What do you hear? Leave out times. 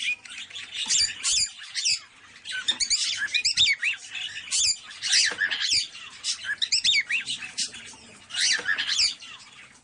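Cockatiels chattering and calling.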